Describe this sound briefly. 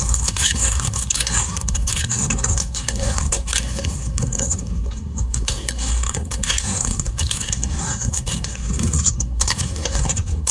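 A snap-off utility knife blade cutting and scraping a hard bar of soap: a rapid, uneven run of small crunching clicks as flakes and chips break away.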